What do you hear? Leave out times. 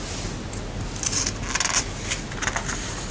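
Pages of a comic book being turned by hand.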